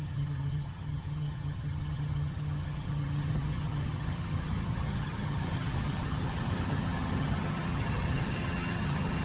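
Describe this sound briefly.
Class 222 Meridian diesel multiple unit pulling away under power, its underfloor diesel engines running hard.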